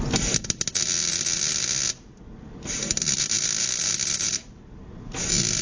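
Welder plug-welding drilled holes in a steel rocker panel to the lip behind it: three crackling, sizzling bursts of about a second and a half each, with short pauses between.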